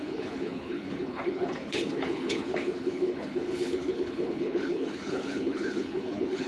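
The small electric drive motors of a TI-Innovator Rover robot car running, a steady low fluttering hum, with a few light handling clicks about one and a half seconds in.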